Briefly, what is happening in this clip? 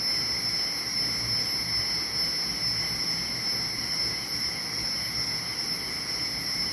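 A steady night-time chorus of insects such as crickets, several even high-pitched trills held unbroken, over a faint low rumble.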